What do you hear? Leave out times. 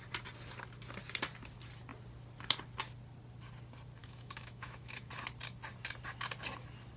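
Scissors snipping through paper: a long series of short, sharp snips at an uneven pace, faint, over a steady low hum.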